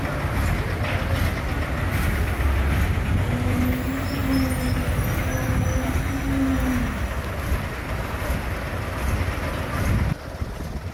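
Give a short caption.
Diesel engines of a concrete mixer truck and a truck-mounted concrete pump running steadily while concrete is fed into the pump.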